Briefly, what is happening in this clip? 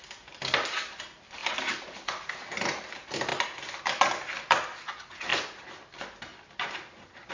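Fingers picking and prising at a stuck cardboard door of an advent calendar.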